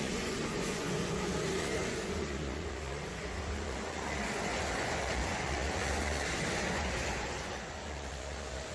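Low vehicle engine rumble that swells about halfway through and fades near the end.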